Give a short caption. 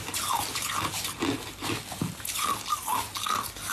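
Hard ice cubes being bitten and chewed.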